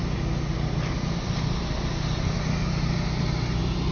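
Hyundai N Vision 74 hydrogen fuel-cell electric prototype rolling slowly, giving a steady low hum.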